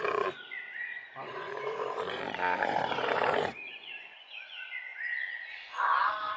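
Loud wild animal calls: a call breaking off about half a second in, a long, harsh cry from about one and a half to nearly four seconds, and a wavering pitched call starting near the end. Short, high chirps that slide downward repeat in the background throughout.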